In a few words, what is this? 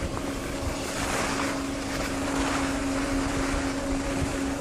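machine hum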